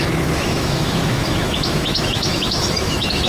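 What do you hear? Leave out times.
Small songbirds singing.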